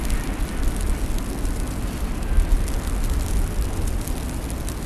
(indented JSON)
{
  "title": "Snowflakes and people walking dogs in railways bridge",
  "date": "2010-01-11 12:31:00",
  "description": "Sparkling snowflakes. Like spinners and pins. You can hear the bells from Vyšehrad, waterfowl and dogs. People walking dogs are rushing. Bridges are full of stories. Last days in Prague are very white and magic.",
  "latitude": "50.07",
  "longitude": "14.41",
  "altitude": "191",
  "timezone": "Europe/Prague"
}